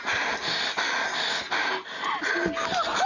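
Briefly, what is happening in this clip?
Two young women's panicked voices.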